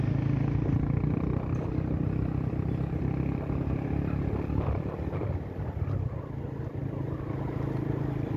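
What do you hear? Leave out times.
Motorcycle engine running steadily while riding along a road.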